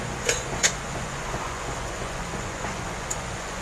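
Two light metallic clicks in quick succession, then a fainter one, as a ceiling-fan motor's stator and housing are handled on a threaded steel rod, over steady background noise.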